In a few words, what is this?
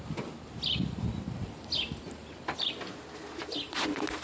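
pigeon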